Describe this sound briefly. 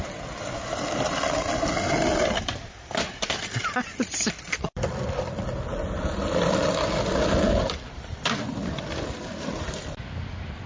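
Skateboard wheels rolling over rough, cracked asphalt, broken several times by sharp clacks of the board popping and hitting a concrete curb ledge and landing. Three separate takes run one after another.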